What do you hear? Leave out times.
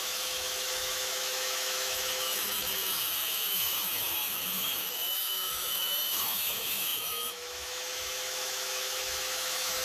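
Corded angle grinder with a cut-off disc cutting into a steel chainsaw bar.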